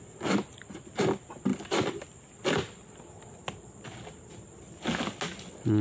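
Long-pole harvesting sickle pulled against an oil palm's crown, cutting with four sharp, cracking strokes about two-thirds of a second apart, then more scraping cuts near the end. A steady high insect drone runs underneath.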